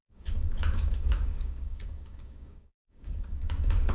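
Computer keyboard keys being typed, separate clicks at an uneven pace as a short name is entered, over a low hum.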